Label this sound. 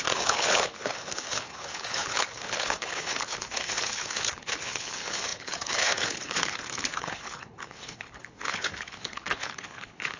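parchment paper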